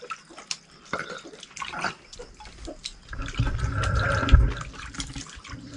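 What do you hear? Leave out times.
Water splashing and dripping in a plastic basin as a hand works in it, with many small clicks and knocks.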